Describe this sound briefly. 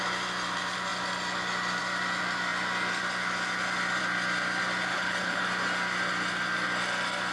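A steady mechanical hum, even and unchanging throughout.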